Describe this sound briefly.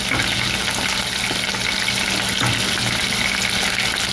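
A butter and quinoa-flour roux sizzling in a saucepan while a spoon stirs it, scraping around the pan bottom in repeated strokes.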